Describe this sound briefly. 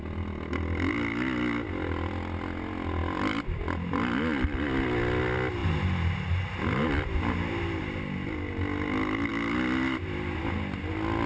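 Suzuki LTR450 sport quad's single-cylinder four-stroke engine being ridden hard, its pitch rising and falling over and over as the throttle is worked.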